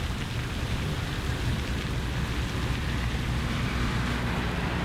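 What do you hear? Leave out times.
Heavy rain pouring steadily.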